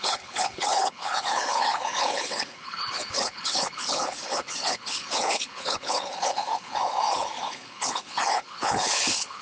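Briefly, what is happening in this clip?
Crevice tool of a Prolux wet/dry vacuum rubbing and rasping across car floor carpet in quick, irregular strokes as it vacuums.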